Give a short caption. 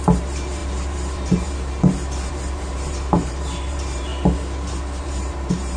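Rolling pin rolling out samosa dough on a board: soft rubbing with scattered light knocks, over a steady low hum.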